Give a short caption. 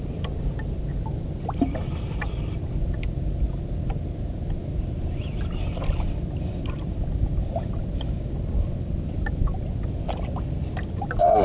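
Steady low rumble of wind and water slapping against a small outrigger boat, with scattered light ticks from the jigging reel and line as a fish is pumped and reeled up from deep water.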